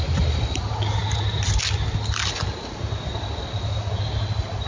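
Footsteps crunching on a dry, leaf-strewn dirt trail, about five scattered steps in the first two and a half seconds and then tapering off, over a low steady rumble and a faint steady high insect drone.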